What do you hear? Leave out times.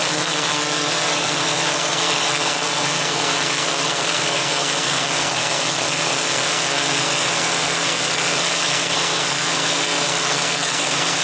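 Onboard sound of a MikroKopter Koax-Quadro X8 multicopter's eight electric motors and propellers, a steady hum of several tones over a rushing noise, the pitches shifting slightly as the copter holds and moves.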